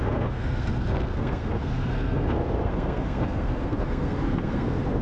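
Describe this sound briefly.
Snowmobile engine running under way, its drone half buried in heavy wind noise on the microphone; the engine note rises and falls a little with the throttle.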